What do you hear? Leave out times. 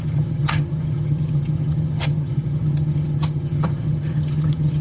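Pink slime being squeezed, kneaded and pulled by hand through fake snow powder: soft crackling and squishing with scattered sharp little pops, over a steady low hum.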